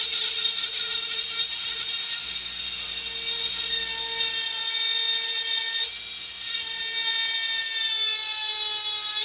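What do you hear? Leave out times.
Dremel 4000 rotary tool driving a flex shaft with a silver taper carving burr, running as a steady, high-pitched whine while the burr cuts into wood.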